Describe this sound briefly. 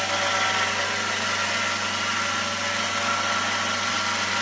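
Diesel engine of a 1979 Mighty Mite sawmill running steadily under load while its vertical and horizontal circular saw blades cut through a log lengthwise, with a constant low engine drone and the steady whine of the blades over it.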